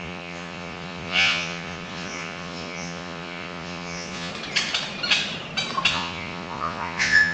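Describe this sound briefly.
Australian magpies calling.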